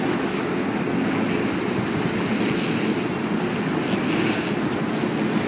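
A small bird chirping in three short runs of two to four quick, high, falling chirps, over a steady low outdoor background hum.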